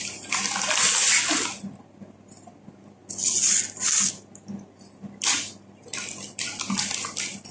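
Plastic bag rustling and crinkling as it is handled, in irregular bursts with short pauses between.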